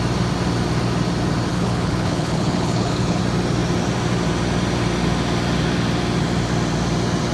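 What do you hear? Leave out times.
Cessna 182's piston engine and propeller droning steadily in cruise flight, heard from inside the cabin.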